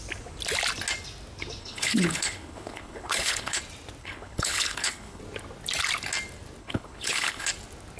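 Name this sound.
ram pump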